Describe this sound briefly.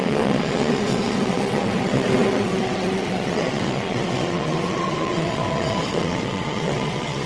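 A JR West 321 series electric train running. Its Hitachi IGBT inverter and traction motors give off thin whining tones that shift in pitch in steps, over a steady rumble of wheels on rail.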